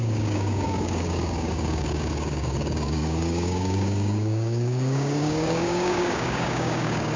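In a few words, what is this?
motorbike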